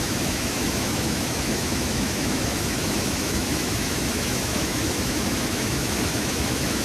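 Waterfall: water pouring down a steep rock face and splashing below, a steady, unbroken rush.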